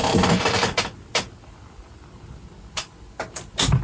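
A brief rustle, then a handful of sharp clicks from the TV set's push-button controls being pressed, the loudest a heavier clunk just before the end.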